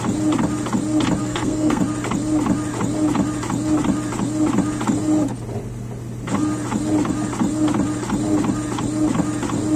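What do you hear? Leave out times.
Epson XP-series inkjet printer printing.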